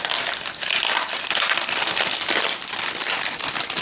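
Thin plastic polybag crinkling and crackling as it is handled and pulled open by hand; the sealed bag holds a plastic model kit's figure parts.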